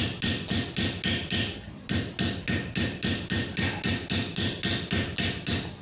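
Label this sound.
hammer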